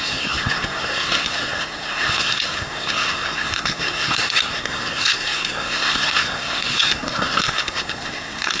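Wellington boots wading through shallow flood water in a mine passage: irregular splashes and sloshes, one every half second to a second.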